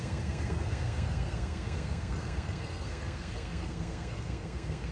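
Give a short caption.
Florida East Coast Railway intermodal freight cars rolling past at speed: a steady low rumble of wheels on rail.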